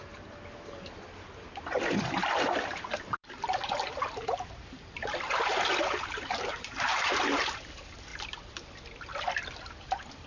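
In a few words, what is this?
water splash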